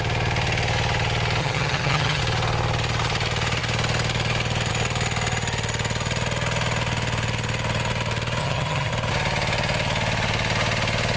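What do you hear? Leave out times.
An engine running steadily.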